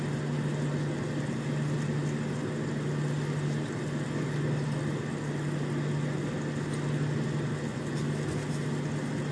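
Steady low mechanical hum with an even rushing noise under it, from a running kitchen appliance beside the simmering pot on the gas cooker.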